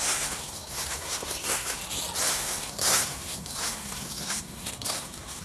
Leaves are falling and lie thick after a spectacularly colourfull autumn. Mostly these are yellow lime leaves but later the drier crackles are from brown maple and poplar leaves.
Berlin, Germany